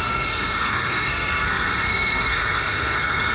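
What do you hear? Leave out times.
Ortur Laser Master 3 diode laser engraver running a grayscale engraving job on a metal dog tag.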